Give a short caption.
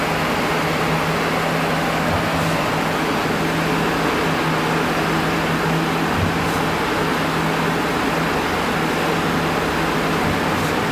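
Steady machine drone with a constant low hum underneath, unchanging throughout.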